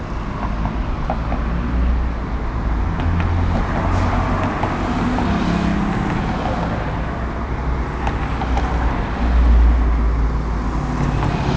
Blvd. Mariano Escobedo Ote., León Moderno, León, Gto., Mexico - Tráfico en el bulevar Mariano Escobedo.
Traffic on Mariano Escobedo Boulevard.
I made this recording on December 13th, 2021, at 5:25 p.m.
I used a Tascam DR-05X with its built-in microphones and a Tascam WS-11 windshield.
Original Recording:
Type: Stereo
Esta grabación la hice el 13 de diciembre 2021 a las 17:25 horas.